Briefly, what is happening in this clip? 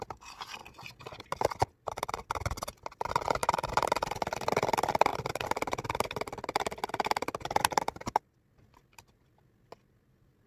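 Spatula scraping and stirring thick sandwich spread in a plastic tub: scattered short scrapes and clicks.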